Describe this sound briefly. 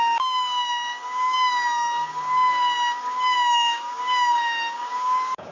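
Table-mounted router spinning a bearing-guided flush-trim bit while it trims the inside of a pine ring.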